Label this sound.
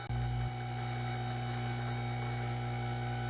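electrical hum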